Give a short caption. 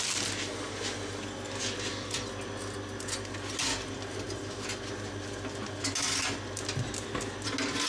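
Kitchen handling noises while toast is being made.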